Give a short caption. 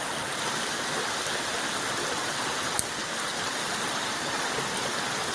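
Shallow, rocky stream flowing: a steady rush of running water.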